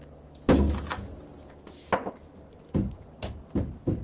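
A rotted wooden post's base being knocked and shoved, giving several sharp wooden knocks, the loudest about three-quarters of a second in. The post's bottom is eaten away by carpenter ants and it no longer carries any weight, so it moves freely.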